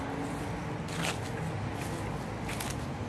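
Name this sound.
outdoor ambience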